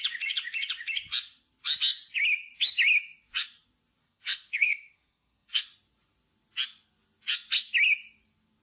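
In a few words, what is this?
bulbul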